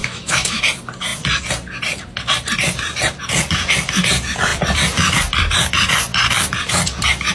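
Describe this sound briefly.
A dog panting, a long run of quick, irregular breaths.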